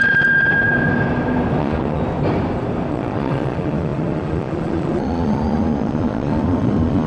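Vintage tram's steel wheels squealing on a curve in a steady high tone that stops about two seconds in, leaving the rumble of the tram running on the rails. Near the end a steadier tram-and-street background takes over, with a faint high whine.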